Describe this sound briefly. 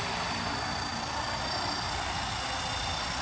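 GAUI 550 electric RC helicopter in flight: a steady high whine from its motor and drive over the rushing of its 550 mm main rotor blades.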